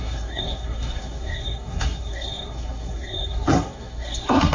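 Knocks and clatter of kitchen items being handled at a counter: light taps, a sharp knock about three and a half seconds in, and a short burst of clatter near the end, over a steady low hum.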